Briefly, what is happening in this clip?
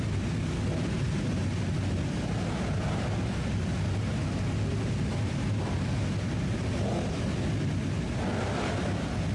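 Aprilia RSV4 RF motorcycle ridden at speed: steady wind rush over the microphone with the V4 engine running underneath.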